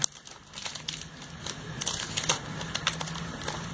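Plastic packaging crinkling as it is handled and opened, in scattered irregular crackles and clicks.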